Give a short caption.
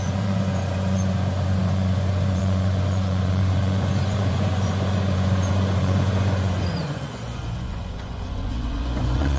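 Caterpillar D6R XL bulldozer's diesel engine running steadily with a thin high whine as the dozer pushes earth and rock with its blade.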